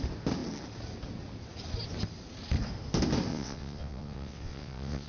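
Aerial fireworks shells bursting in sharp, echoing bangs: two near the start, a cluster of three around two and a half seconds in, and another near the end, over a steady background noise.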